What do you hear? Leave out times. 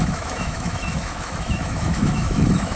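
A steady rushing of water, with gusts of wind buffeting the microphone.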